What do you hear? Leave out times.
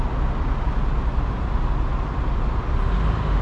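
Car on the move.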